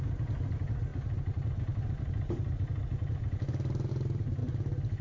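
Motorcycle engine idling steadily with a fast, even pulse, close to the microphone.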